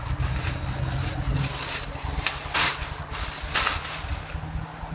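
Leaves and stems rustling as someone reaches into dense bushes, with two sharp snaps about a second apart a little past the middle.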